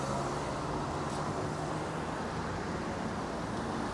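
City street ambience: a steady hum of traffic, with a low vehicle engine drone that fades away about halfway through.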